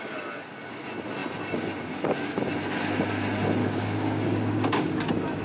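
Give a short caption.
Heritage open-top 'boat' tram running along the promenade: a steady rumble of wheels on the rails with scattered clicks and knocks.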